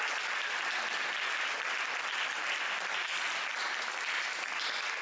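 Audience applauding, a steady dense clapping that holds at an even level.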